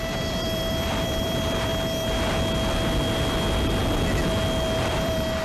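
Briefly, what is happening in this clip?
Brushless electric motor and propeller of an RC flying wing whining steadily, heard from a camera mounted on the wing.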